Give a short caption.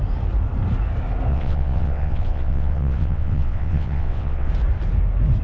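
Wind buffeting a GoPro Hero 10's built-in microphone while walking outdoors: a loud, uneven low rumble.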